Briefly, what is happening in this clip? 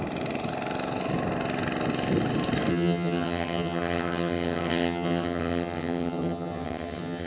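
Kubota RT155 walking tractor's single-cylinder diesel engine running steadily under load as it hauls a loaded trailer through paddy mud.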